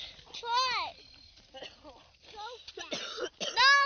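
A child's voice making two loud, high-pitched wordless calls, about a second in and again at the end, each rising and then falling in pitch. Quieter short vocal sounds come in between.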